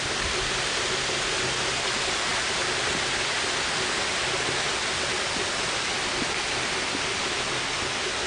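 Steady, even hiss with a faint low hum beneath it and no distinct sounds.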